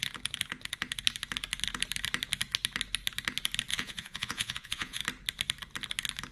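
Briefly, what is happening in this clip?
Steady fast typing on a custom mechanical keyboard with lubed, filmed Cherry MX Black linear switches in a top-mounted full aluminium plate with no foam dampening, under GMK ABS keycaps: a dense stream of keystroke clacks, broken by a few brief pauses.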